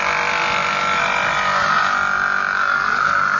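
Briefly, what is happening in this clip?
An electric gem-cutting machine running as it cuts gemstone stock into small pieces.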